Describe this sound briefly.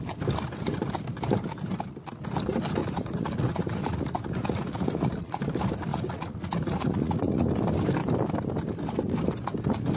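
A harnessed horse pulling a cart, its shod hooves clip-clopping on a paved road in a quick, steady rhythm over a continuous rumble.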